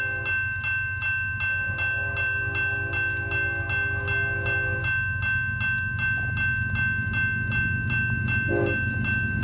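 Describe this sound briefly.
Railroad grade-crossing bell ringing steadily at an even, rapid rhythm as a freight train approaches.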